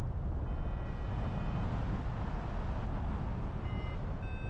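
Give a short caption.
Wind rushing over the microphone in flight.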